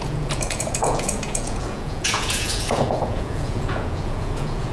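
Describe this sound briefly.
Backgammon checkers clicking as they are set down on the board, a few separate clacks.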